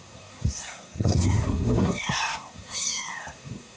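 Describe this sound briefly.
High-pitched kitten mews played through laptop speakers.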